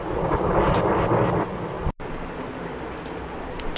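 Microphone feed cutting in from dead silence: steady background hiss with a thin high whine, a brief dropout about two seconds in, and a few sharp clicks near the end.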